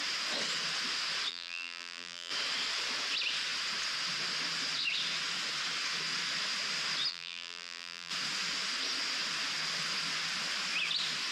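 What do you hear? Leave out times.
Outdoor ambience.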